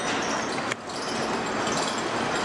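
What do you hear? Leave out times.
Gear-cutting machine running as it cuts teeth on a large gear: a dense, steady metallic clatter.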